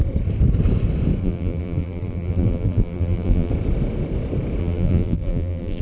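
Wind noise from the airflow of a paraglider in flight buffeting the camera microphone: a steady low rumble, with a brief click about five seconds in.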